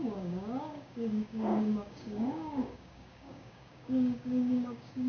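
A woman humming a slow, wandering tune in a low voice, sliding up and down between a few held notes.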